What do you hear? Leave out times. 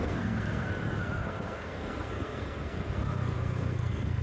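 Small motor scooter's engine running while riding, speeding up and easing off several times, with a whine that rises and falls each time.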